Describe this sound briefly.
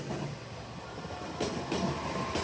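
JR Kyushu 815-series electric commuter train pulling into the station alongside the platform.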